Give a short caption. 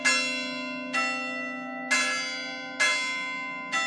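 Church bells of a three-bell Ambrosian peal, cast by Giovanni Battista Mazzola in 1845, swung electrically full circle.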